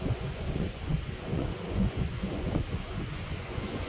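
Running noise of a moving passenger train heard from inside the coach by an open door: a steady low rumble of wheels on the rails with irregular knocks, and wind through the doorway.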